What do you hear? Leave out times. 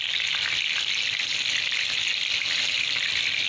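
Masala-coated mullet pieces shallow-frying in hot oil in a pan, a steady dense sizzle with fine crackles throughout.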